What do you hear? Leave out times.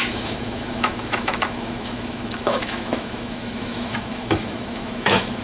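A spoon clicking and scraping while dollops of ricotta are dropped onto lasagna noodles in a disposable aluminium foil pan.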